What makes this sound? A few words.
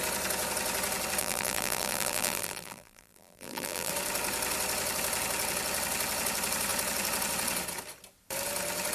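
machine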